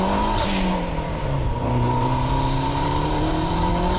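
Turbocharged 4G63 inline-four of a first-generation Eagle Talon pulling hard through the gears. The engine note climbs, drops at a shift about half a second in, then climbs steadily again until another shift near the end.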